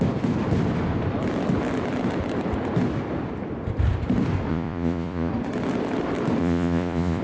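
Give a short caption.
Aerial firework shells bursting in a dense, continuous barrage.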